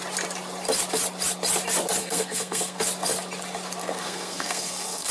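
Lint roller rolled back and forth over clothes on an ironing board: quick rasping strokes about three a second, a pause of a second or so, then a few more strokes near the end.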